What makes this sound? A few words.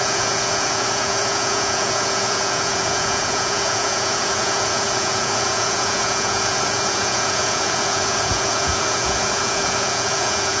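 pet dryer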